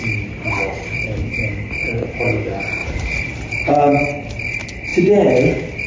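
A high chirp repeating steadily about two or three times a second, with a man's voice speaking briefly in the room twice, about three and a half and four and a half seconds in.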